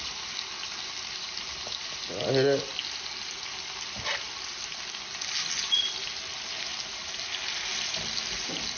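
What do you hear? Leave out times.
Beef roast searing in hot oil in a frying pan, with a steady sizzle.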